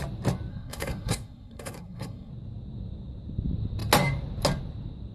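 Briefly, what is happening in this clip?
Royal Standard manual typewriter being typed on.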